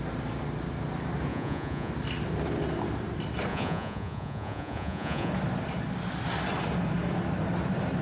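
An engine running steadily, its low hum growing louder in the last few seconds, with a few short rushing noises.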